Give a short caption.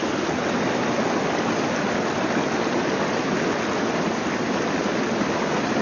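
Steady rushing of a river: an even, unbroken wash of flowing water.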